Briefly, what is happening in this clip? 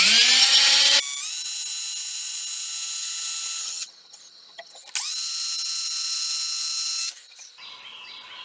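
DeWalt cordless drill spinning a roll pin with a ground tip, used as a hollow extractor to cut around a screw snapped off flush in a wooden chair joint. It runs in two goes.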